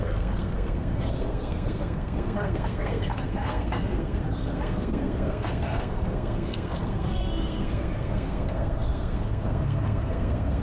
Del Buen Pastor Plaza, Donostia, Gipuzkoa, Espagne - Nuestro Café
coffee on the square
Captation : ZOOM H6
27 May 2022, 12:00